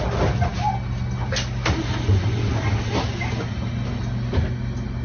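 Automatic-transmission city bus running, heard from inside the cabin near the driver: a steady low drone, with a few sharp clicks and rattles from the interior.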